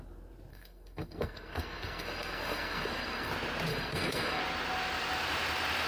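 6.6-litre LML Duramax V8 diesel idling, heard from the cab, its running noise growing louder about two seconds in. A few sharp knocks and clicks come over it, the loudest just before the two-second mark and again around four seconds.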